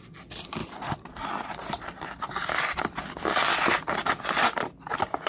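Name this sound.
card packaging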